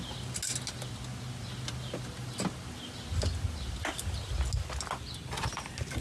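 Pliers clicking and clinking against the steel roller cage of a seized outer wheel bearing as the cage is torn apart to free the rollers. The sharp metallic clicks come at irregular intervals.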